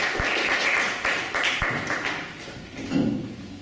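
Audience applauding with many hands clapping, dying away about two and a half seconds in; a soft knock near the end.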